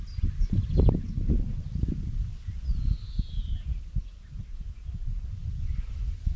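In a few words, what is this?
bird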